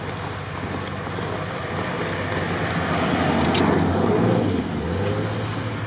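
Off-road SUV driving slowly along a snowy track, its engine growing louder as it passes close by about three and a half seconds in, with a rush of tyre noise on snow. The engine note drops just after it passes.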